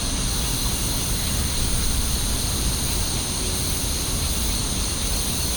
三灣南庄道路2號, Miaoli County - Insects
In the parking lot, Insects, Binaural recordings, Sony PCM D100+ Soundman OKM II